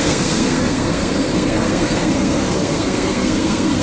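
Steady low rumble of street traffic, with no distinct knocks or strokes.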